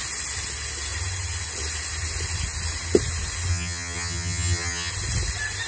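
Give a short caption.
Sliced vegetables in a metal pot over a wood fire sizzling with a steady hiss as they are sautéed and stirred with a stalk, with low wind rumble.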